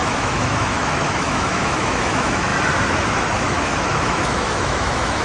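Steady city traffic noise: a constant low rumble of road vehicles with a hiss on top.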